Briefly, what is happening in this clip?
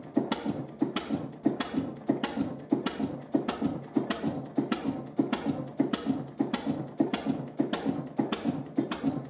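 Novak single-cylinder stationary engine running steadily.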